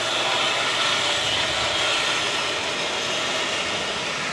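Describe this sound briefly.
Sky cycle's wheels rolling steadily along its overhead rope: a continuous rumbling whirr.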